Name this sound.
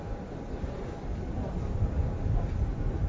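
background noise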